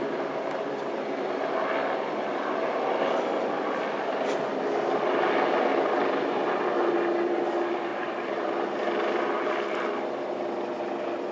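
Carabinieri helicopter in flight: a steady mix of rotor and engine noise with a few humming tones.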